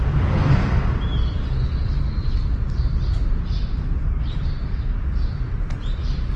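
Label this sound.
bird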